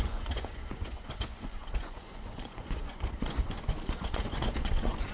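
Mountain bike riding down a dirt singletrack, picked up by a camera on the bike or rider. The bike rattles and knocks in many quick, irregular clicks as it runs over roots and rocks, over a low rumble of tyres and air.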